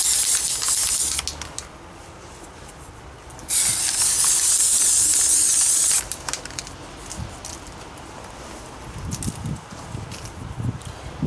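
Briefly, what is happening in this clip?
Aerosol spray-paint can hissing in five bursts with pauses between.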